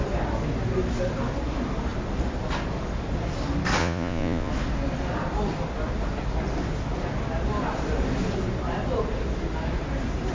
Flushing, Queens, NY, USA - Queens Library Romance Section
Queens Library (main branch) 2nd Floor Romance Section
March 2017